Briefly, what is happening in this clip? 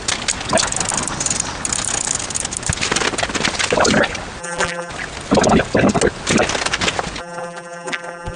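Hand tools and metal parts clinking and rattling in irregular bursts as the carburetors are unbolted and worked loose from a Honda Sabre V4 motorcycle.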